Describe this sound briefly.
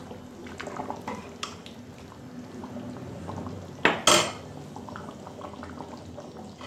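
Metal ladle scraping and stirring in a wok of finished chicken curry, with four louder clanks of ladle on the wok's metal side spread through.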